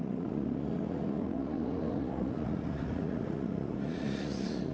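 Aprilia Tuono 125 motorcycle with its stock exhaust running steadily at road speed, heard with heavy wind noise over the microphone. A brief hiss rises about four seconds in.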